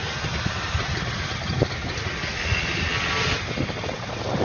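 ATV engines running: one idles close by while another quad putters around at low speed.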